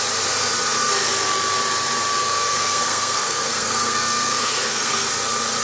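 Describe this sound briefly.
Corded electric drill running steadily as a homemade disc sander, its motor giving a steady whine that wavers slightly, while a piece of wood is pressed against the spinning sandpaper disc and sanded.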